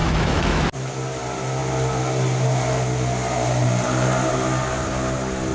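Rain falling on wet pavement; about a second in the sound cuts abruptly to a vehicle engine idling with a steady hum over the continuing rain. The hum stops near the end.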